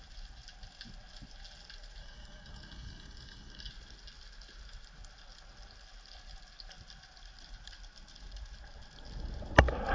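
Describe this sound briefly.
Underwater sound through a GoPro's waterproof housing.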